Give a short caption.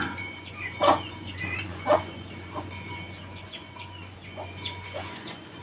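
Metal spoon clinking against a ceramic plate a few times as food is served onto rice, over a low, drawn-out drone in the background.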